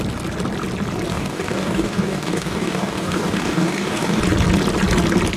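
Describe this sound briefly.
Water pouring steadily from a fountain spout into its basin.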